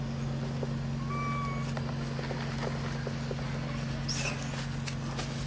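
Short, high squeaks from macaques at the start and about four seconds in, and a brief whistle-like call about a second in. A steady low hum and faint scattered clicks run underneath.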